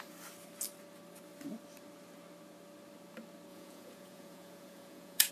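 Small knocks and rustles from a homemade arm cannon's metal and plastic parts being handled, then one sharp click near the end, over a faint steady hum.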